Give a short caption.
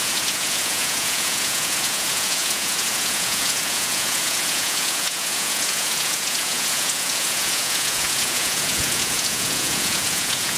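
Heavy, steady rain, with runoff splashing on concrete.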